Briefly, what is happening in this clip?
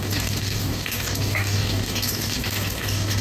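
Whole spices (bay leaves, dried red chillies, cloves, peppercorns, cardamom and cinnamon) crackling and sizzling as they fry in hot oil in a kadai while being stirred with a spatula: a tempering (phoron) frying.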